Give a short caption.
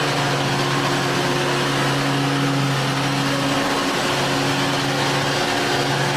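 Vintage Hoover Caddy upright vacuum cleaner running steadily on carpet: a constant low motor hum over the rush of air, the hum dipping slightly now and then.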